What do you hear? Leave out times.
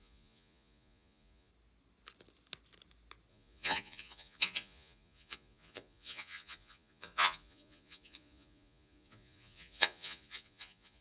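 Hands handling glossy slime, glitter and small plastic toy containers: scattered clicks, taps and crinkly crackles.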